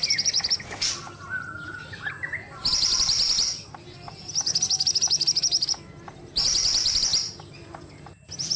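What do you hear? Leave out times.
Minivet (burung mantenan) singing.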